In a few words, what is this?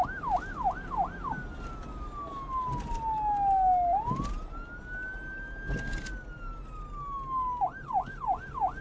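siren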